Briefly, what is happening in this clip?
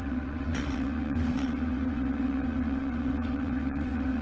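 Single-deck bus running on the road, heard from inside the passenger cabin.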